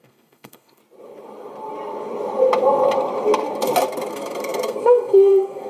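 Muffled recorded audio played through a small speaker. It fades up after a couple of faint clicks and is broken by a few sharp ticks.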